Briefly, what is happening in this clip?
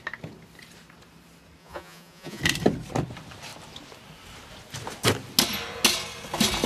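Split firewood knocking and clattering as pieces are handled and dropped into a Solo Stove stainless-steel fire pit. A few light clicks come first.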